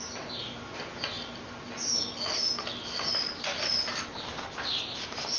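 Small birds chirping in short, high notes, several a second in the middle stretch, with faint clicks and scrapes from a rifle cleaning rod being handled.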